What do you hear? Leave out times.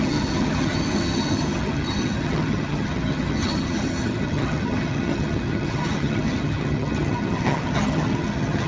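Freight train's covered hopper and tank cars rolling past: a steady, loud rumble of wheels on rail with clicking as the wheels cross rail joints and a thin steady squeal over it.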